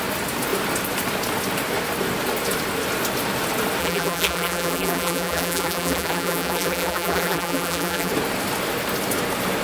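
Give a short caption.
Steady rain: an even hiss dotted with the ticks of many individual drops striking a surface.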